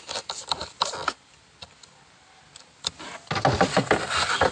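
A screwdriver and the plastic interior trim of a Suzuki Alto 800 being handled and fastened: a run of light clicks and taps in the first second or so, then after a pause a louder burst of rattling clatter about three and a half seconds in.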